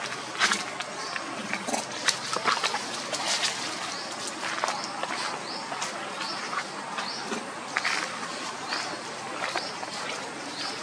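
Outdoor ambience around a group of macaques: scattered light crackles and taps of movement on a leaf-strewn dirt path. From about four seconds in, a short high chirp repeats roughly twice a second.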